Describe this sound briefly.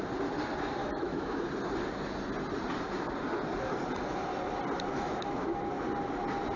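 Supervia CNR 3000-series electric train running along the platform, a steady noise of wheels on rails.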